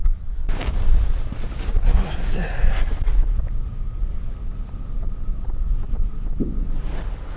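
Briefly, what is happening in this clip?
Wind buffeting the microphone.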